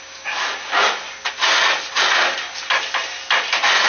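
Chimney inspection camera head and cable scraping against the ribbed walls of a corrugated oil flue liner as the camera moves down it: a run of rough rubbing strokes, the loudest a little past the middle, then a few short sharp clicks near the end.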